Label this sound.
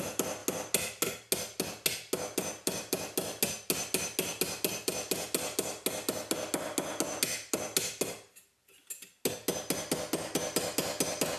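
hammer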